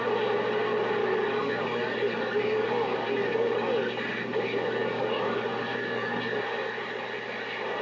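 CB radio receiver audio on a busy channel: several garbled, overlapping voices and wavering carrier tones over static, squeezed into a narrow band. A steady hum underneath stops about two-thirds of the way through.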